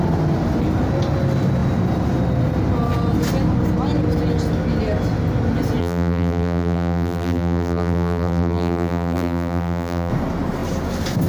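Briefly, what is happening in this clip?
City bus driving along, heard from inside the passenger cabin.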